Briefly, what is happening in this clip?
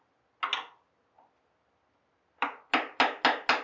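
A mallet striking a wooden-handled chisel, chopping the waste out between dovetails in a drawer board. The blows come in quick runs of two to six, with short pauses between runs.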